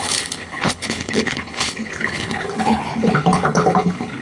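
Colored aquarium gravel trickling and rattling as a hand scoops it and lets it fall back into a plastic bowl, with a sharp click about half a second in.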